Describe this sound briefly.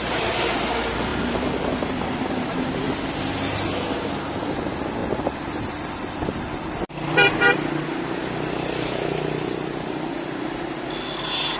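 Road traffic passing, engines running steadily.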